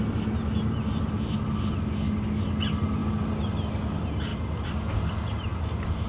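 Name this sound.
boat engine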